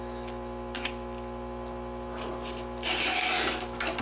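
One rasping stroke of a Stihl 2-in-1 Easy File across a chainsaw chain about three seconds in, its round file sharpening a cutter while the flat file takes down the depth gauge. A small click comes about a second in, over a steady low hum.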